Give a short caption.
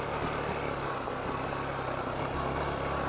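Yamaha FZ motorcycle engine running steadily at an even pitch while being ridden on a dirt off-road track.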